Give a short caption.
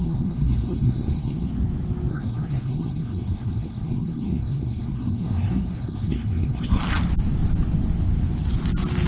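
Steady high-pitched insect chorus from the surrounding woods, over a low rumble, with a few short knocks.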